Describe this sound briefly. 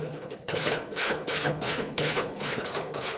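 Socket ratchet clicking in three long runs of rapid strokes as the hopper's mounting nuts are tightened.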